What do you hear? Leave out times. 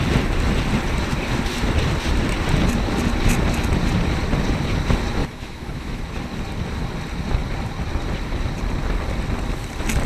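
Wind buffeting the microphone of a camera riding on a road bicycle at speed.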